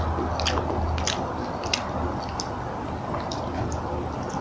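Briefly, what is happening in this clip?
A person eating rice close to the microphone.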